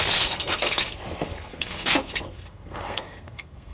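Steel tape measure blade being pulled out and set against the door frame: a few short rattling scrapes, the loudest at the start, with a sharp click about two seconds in.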